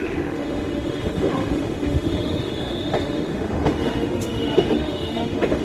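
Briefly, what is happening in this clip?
Indian Railways LHB passenger coach rolling into a station: a steady rumble of wheels on rail, thin high wheel squeals coming and going, and scattered sharp clicks as the wheels cross rail joints and points.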